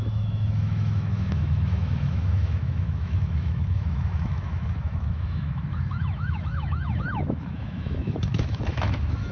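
A column of motorcycles riding past, their engines a steady low rumble. About five and a half to seven seconds in, a few short rising calls from onlookers sound over it.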